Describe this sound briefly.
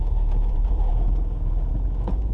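Jeep Cherokee XJ driving slowly over a rough dirt trail, heard from inside the cab: a steady low rumble of engine and tyres, with scattered knocks and rattles as it goes over bumps.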